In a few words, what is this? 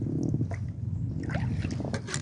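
kayak paddle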